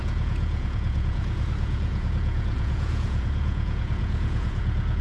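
A tour boat's engine running steadily, a low, even drone under the deck as the boat moves across the lake.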